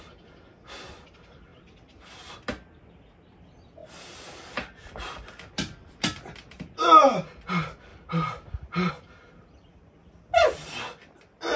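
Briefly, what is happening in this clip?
A man grunting and breathing hard under the strain of heavy seated dumbbell shoulder presses near failure.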